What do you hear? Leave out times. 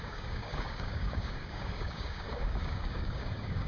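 Wind buffeting the microphone in an uneven low rumble, over the wash of water along the hull of a small sailing dinghy under way.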